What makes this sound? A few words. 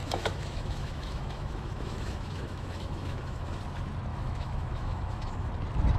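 wind noise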